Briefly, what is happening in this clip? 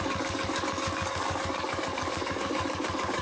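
Sewing machine stitching free-motion quilting at a steady speed: rapid, even needle strokes over a motor hum.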